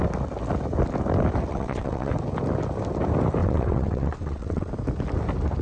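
Chevrolet Silverado 1500 pickup on tyre chains driving slowly past through deep snow: engine running, with the chains clinking and crunching in the snow as many quick clicks. Wind buffets the microphone.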